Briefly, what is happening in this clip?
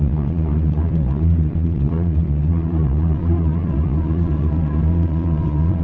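Airbus A319 jet engines at takeoff thrust, heard from inside the cabin over the wing: a loud, steady low rumble through the takeoff roll and liftoff.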